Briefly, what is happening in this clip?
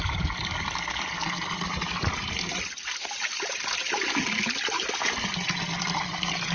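Running water, a steady rushing that grows gradually louder.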